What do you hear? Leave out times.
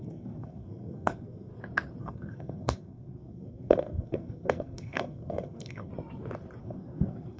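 A few sharp clicks of slate pencil sticks being handled and set down.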